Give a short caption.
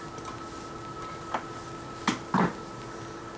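A few light knocks on a wooden floor over a faint steady hum.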